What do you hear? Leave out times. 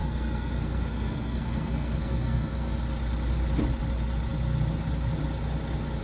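Semi truck's diesel engine idling steadily.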